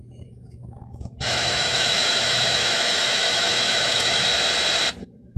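Hyundai Mobis HB20 factory car radio (model AM1001JDG) switched on to FM and playing steady static hiss through its speakers, tuned to 89.5 MHz with no station, for about four seconds before cutting off suddenly.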